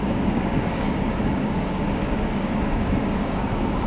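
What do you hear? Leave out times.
Steady rumble of a car's interior heard from the back seat.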